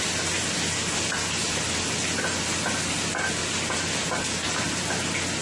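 Chopped fresh seasoning frying in hot oil in a pot with a steady sizzle, with a scatter of light clicks and taps as it is emptied in from a bowl.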